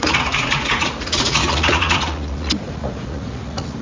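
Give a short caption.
Typing on a computer keyboard.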